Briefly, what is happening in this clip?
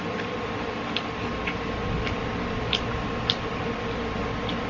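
Mouth sounds of chewing fried chicken wings.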